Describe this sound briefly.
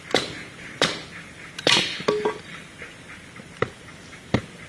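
Small hatchet chopping and splitting dry sticks.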